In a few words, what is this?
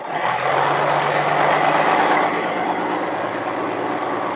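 forklift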